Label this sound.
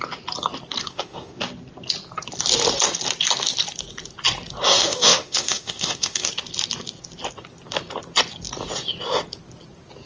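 chewing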